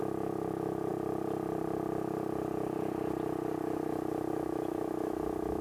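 Federal Signal STL-10 outdoor warning siren sounding its full-alert signal: one loud steady held pitch with overtones.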